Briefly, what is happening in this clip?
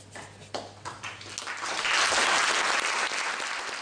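Audience applause for performers taking their bow.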